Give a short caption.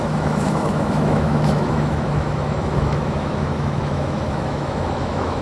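Steady mechanical drone at a stone-train unloading, from a diesel locomotive running with the train.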